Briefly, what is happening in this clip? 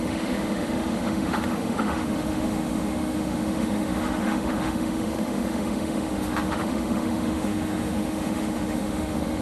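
Diesel engine of a JCB backhoe loader running steadily under load, with scattered sharp clanks and scrapes of the steel bucket against rock as it breaks up the hillside.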